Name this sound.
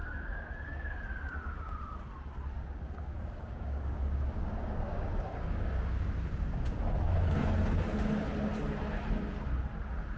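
siren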